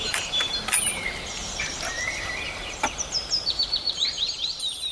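Bolt of a scoped bolt-action rifle being worked by hand: two sharp metallic clicks a little over half a second apart, then a fainter click about three seconds in. Small birds chirp and sing throughout.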